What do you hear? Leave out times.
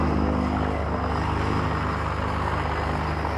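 A small propeller plane's engine running steadily on the ground close by: a constant drone with a rushing noise over it.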